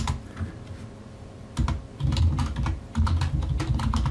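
Typing on a computer keyboard: a few keystrokes at the start, a pause of about a second, then a quick run of keystrokes.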